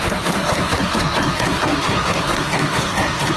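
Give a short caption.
Homemade electric-motor-driven crank and linkage mechanism with a flywheel running at a steady speed, its joints and arms clattering in a fast, even rhythm.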